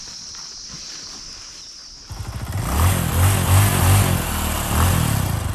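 Insects trilling steadily in a high band, then a little over two seconds in a much louder rumbling sound with a pulsing low throb cuts in and drowns them out.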